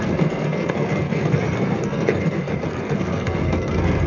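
Heavy rain drumming on a car's roof and windscreen, heard from inside the cabin: a dense, steady patter with many sharp individual drop cracks, which sounds like fireworks crackling.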